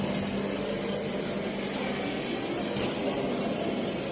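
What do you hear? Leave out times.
Steady machine hum: a constant low tone over an even hiss, with a few faint ticks.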